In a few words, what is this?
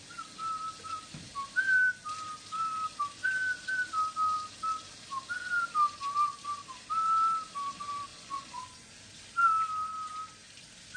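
whistling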